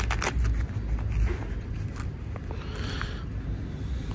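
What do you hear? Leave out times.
Handling noise as a motorcycle disc lock in its pouch is picked up and moved about.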